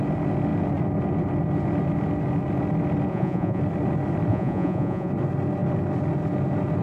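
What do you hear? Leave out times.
A steady engine drone with a few constant tones over a noisy hum, holding an even level throughout.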